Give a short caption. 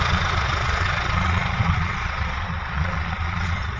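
Compact tractor's engine running steadily while plowing, a constant low hum that rises and falls slightly.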